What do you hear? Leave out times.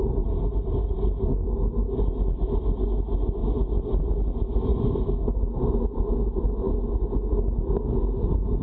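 Steady rush of wind and rolling noise on the microphone of a camera riding along on a road bike, heavy with low rumble, with no breaks.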